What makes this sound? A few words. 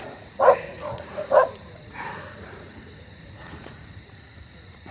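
dog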